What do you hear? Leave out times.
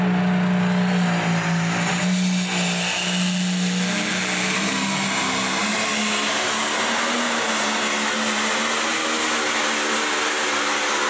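Turbocharged diesel engine of a red International light pro stock pulling tractor running flat out as it drags the weight-transfer sled.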